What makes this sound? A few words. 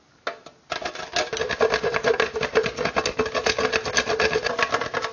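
grater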